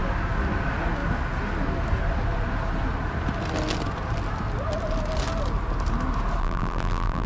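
Steady outdoor urban background noise with faint, distant voices of passers-by, and a few short clicks around the middle.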